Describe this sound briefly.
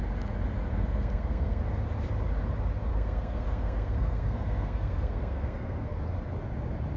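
Steady low rumble with a light hiss from a train standing at a platform, with no distinct knocks, whistles or exhaust beats.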